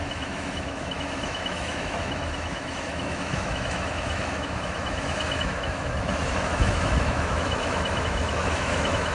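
Combine harvester running in a maize field: a steady engine drone with a low rumble and a constant high whine, slowly growing louder as the machine draws nearer.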